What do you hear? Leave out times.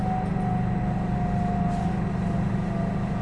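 Inside an electric S-Bahn train: the steady rumble of wheels on rails, with a motor whine in two tones whose pitch slowly falls as the train brakes for a station stop.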